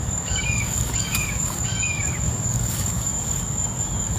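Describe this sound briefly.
Outdoor ambience dominated by a steady, high-pitched insect drone.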